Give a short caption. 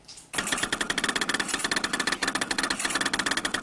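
Creality Ender 3D printer running a print: its stepper motors make a dense, rapid stuttering chatter over steady high whine tones as the print head darts back and forth.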